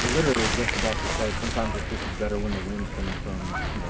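A flock of geese honking, many short calls overlapping one after another. A sharp click comes about half a second in.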